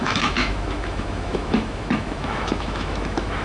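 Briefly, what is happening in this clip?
Light clicks and clatter of a Hot Wheels plastic track set and a toy car being handled.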